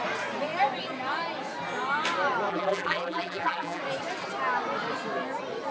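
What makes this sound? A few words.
voices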